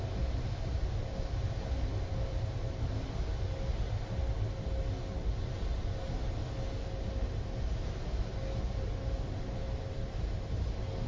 Sound effects > Other mechanisms, engines, machines
The recorder was left under the horn at the front of the ship. It was as LOUD as you'd expect it to be! The ship was in the North sea so there's not much reverb.